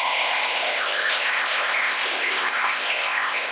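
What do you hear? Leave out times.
Audience applauding.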